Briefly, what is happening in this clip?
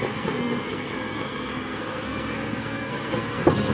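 Liebherr R980 SME crawler excavator's diesel engine running steadily under load as its steel bucket digs and scrapes through a pile of limestone rocks, with rocks clattering and knocking against the bucket and each other throughout.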